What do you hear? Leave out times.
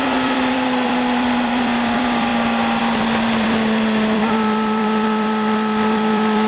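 Suzuki GSX-R sportbike's engine running at a steady cruise, its note sinking slowly as the bike eases off, over a constant rushing noise.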